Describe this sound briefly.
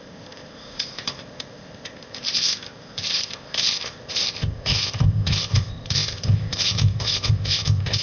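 Socket ratchet clicking as it turns a rocker-arm adjusting nut on a Ford 289 V8's cylinder head while the valve lash is set. A few single clicks come first.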